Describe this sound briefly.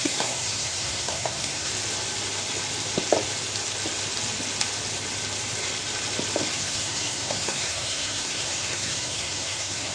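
Chopped onions sizzling in oil in a metal pot, a steady frying hiss, with a few faint clicks scattered through it as spoonfuls of spice powder go in.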